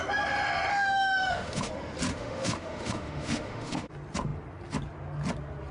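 A rooster crows once, a call of about a second and a half. Then comes a steady run of about ten sharp knocks, roughly two a second, from a knife chopping onions on a board.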